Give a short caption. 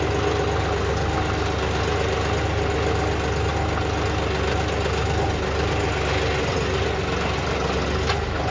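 A few light clicks.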